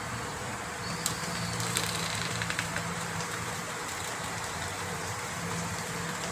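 Steady hiss of a portable gas stove burner on a low flame under a foil parcel, with a faint low hum. A few faint crackles and ticks come about one and a half to three seconds in, as the fish heats toward the boil inside the foil.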